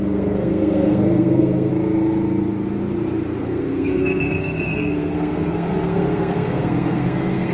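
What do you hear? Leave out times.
Street traffic: motor vehicles passing on the road.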